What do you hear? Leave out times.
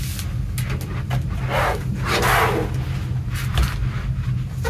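Clear plastic wrapping film crinkling and rustling as it is slid off a CD/DVD package, with light taps and scrapes of the hard cardboard case being handled and opened, over a steady low hum.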